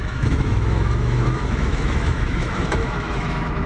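Off-road vehicle's engine running steadily, its low hum briefly louder from about half a second in.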